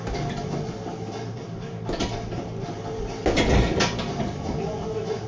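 A round kick thudding into a hanging heavy punching bag about three and a half seconds in, the loudest sound; a fainter knock comes a little over a second earlier.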